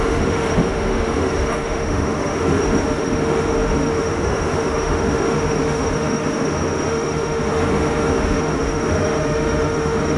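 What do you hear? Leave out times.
Hardinge Bridgeport VMC 760 XP3 vertical machining centre running with a steady hum and a constant whine.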